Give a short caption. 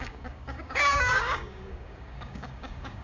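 Domestic chickens calling.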